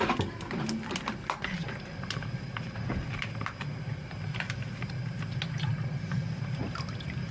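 Broth poured from a pouch into a pan of boiling water on a gas stove: a steady pouring and bubbling, after a few light handling clicks in the first two seconds.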